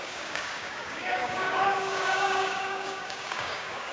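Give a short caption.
Ice hockey play in a rink: players shouting and calling out, with four sharp knocks of stick and puck hits on the ice and boards.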